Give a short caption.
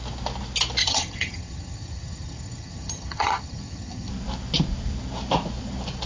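A handful of sharp clicks and small metallic clinks from handling a rifle and loose brass cartridges in a plastic ammo box.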